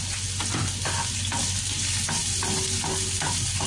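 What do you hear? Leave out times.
Sliced onions sizzling in oil in a frying pan, with a steady hiss, while a wooden spatula stirs them, scraping and tapping against the pan in many short clicks.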